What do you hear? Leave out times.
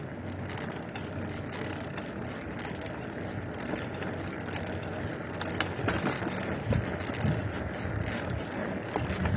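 Bicycle being ridden over concrete sidewalk and pavement: steady rolling noise from the tyres, with many small clicks and rattles from the bike.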